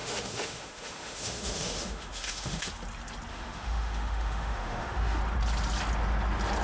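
Soapy water splashing and dripping as a wet wash mitt is slopped and scrubbed over a car's body, with water running off onto the ground. A low rumble comes in about halfway through.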